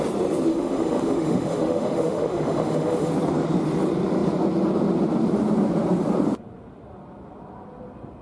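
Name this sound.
train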